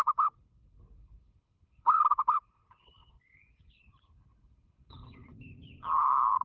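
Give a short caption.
Zebra dove (perkutut) cooing.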